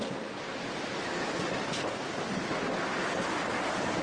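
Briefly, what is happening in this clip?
City street traffic noise as a Sapporo 3300-series streetcar runs past on its tracks.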